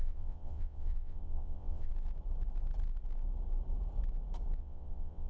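Jeep Wrangler driving on a gravel road: a steady low rumble of engine, tyres and wind, with frequent small clicks and ticks from gravel and rattles, and one sharper high ping about four and a half seconds in.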